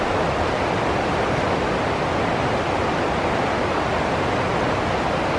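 Shallow rocky stream tumbling over a small cascade of rocks into white water, a steady, unbroken rush of water.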